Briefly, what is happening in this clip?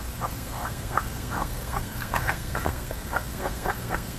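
Paper edges being distressed with a small hand tool.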